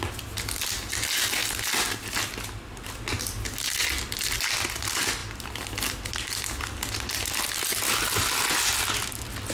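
Trading cards being flipped and slid through the hands one after another: a run of soft swishes and crinkles, with a longer rustle late on.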